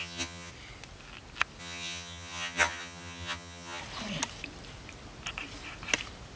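A hand digging and pressing in wet mud, with soft wet squelches and about six sharp, irregular clicks and pops.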